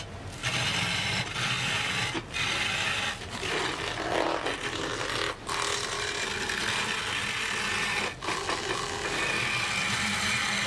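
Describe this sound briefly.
Bowl gouge cutting into a spinning blank of green butternut on a wood lathe: a steady, rough scraping of wet wood, broken by about four short gaps where the tool comes off the wood between passes.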